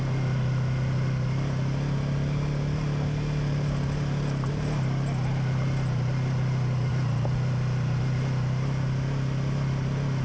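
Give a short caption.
Yamaha YZF-R3's parallel-twin engine running steadily under way, over a constant noise of wind and tyres on loose gravel.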